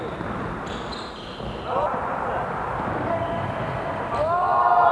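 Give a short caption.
Live sound of an indoor basketball game: a ball bouncing on the court, with players' voices calling out.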